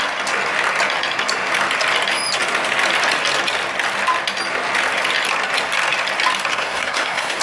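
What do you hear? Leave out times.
Motor-driven 3D-printed plastic marble machine running: plastic gears turning and steel ball bearings rolling and knocking along plastic tracks and lifts. The result is a dense, steady clatter of small clicks.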